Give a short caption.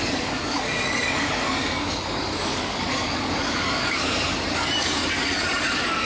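Young pigs, about two months old, crowded along a feed trough and competing for feed. A continuous noisy din runs throughout, with short, wavering high squeals scattered through it and a steady low hum beneath.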